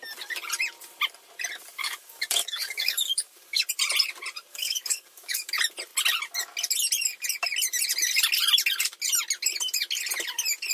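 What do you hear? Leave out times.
Fast-forwarded kitchen audio: voices pitched up into high, squeaky chatter, mixed with quick clicks and clatter of utensils, with the deep part of the sound cut away.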